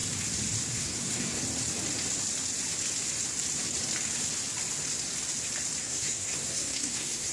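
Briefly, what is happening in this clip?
Steady heavy rain hissing throughout.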